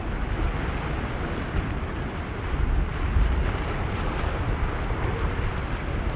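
Wind buffeting the microphone over the wash of waves and surf, a steady loud rushing with a heavy low rumble and no distinct engine tone.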